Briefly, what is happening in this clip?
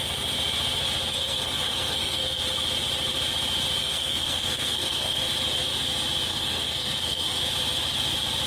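Sawmill band saw running steadily while cutting rain tree timber, with a constant high-pitched whine over the drive's hum.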